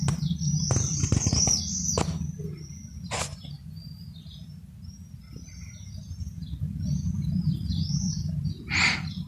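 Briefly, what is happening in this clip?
Small birds chirping in quick, high, repeated notes.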